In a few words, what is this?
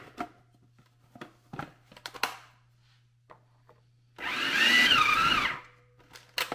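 kitchen appliance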